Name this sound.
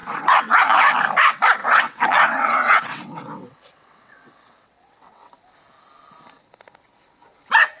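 puppy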